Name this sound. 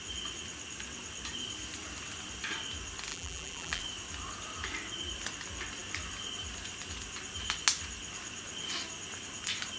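insects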